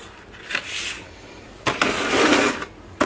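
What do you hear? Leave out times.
A CD booklet and plastic jewel case being handled: the paper booklet rustles as it is closed and fitted into the case's front lid, among light plastic clicks and taps. The sounds come in short scattered bouts.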